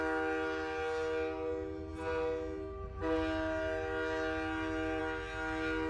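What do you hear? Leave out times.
Canadian Pacific diesel freight locomotives sounding a multi-note air horn at a road crossing.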